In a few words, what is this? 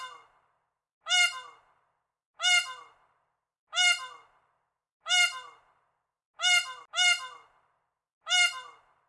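peacock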